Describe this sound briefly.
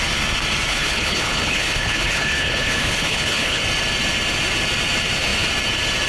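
Helicopter engine and rotor running steadily, heard from inside the cabin, with a steady high whine over a low hum.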